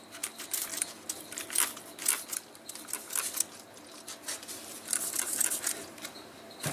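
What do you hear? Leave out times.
Irregular rustling, crinkling and small clicks of hands handling a self-adhesive foam sealing strip and its backing while fitting it to a car heater radiator.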